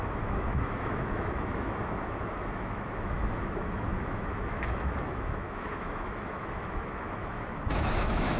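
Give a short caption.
Wind buffeting the microphone over surf breaking on the rocks, a steady rumbling noise.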